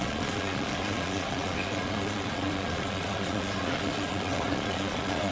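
Beko front-loading washing machine running: water moving inside it over a steady low hum.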